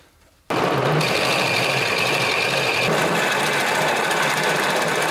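Homemade bike-powered lathe running: a pedalled bicycle's rear wheel spins a wooden roller and belt that turn a log, while a hand tool cuts into the spinning wood. It starts abruptly about half a second in and runs as a loud, steady, rhythmic mechanical whirr.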